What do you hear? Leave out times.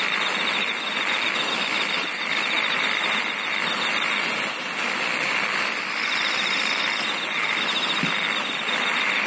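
A chorus of singing insects.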